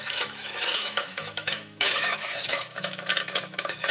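A metal spoon scraping and clinking around a stainless-steel bowl as it stirs pieces of dark chocolate melting over a water bath, with a brief pause about halfway through.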